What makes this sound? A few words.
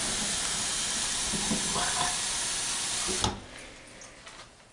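water tap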